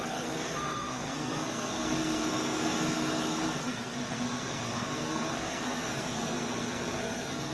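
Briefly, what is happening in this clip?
Liugong 856H wheel loader running.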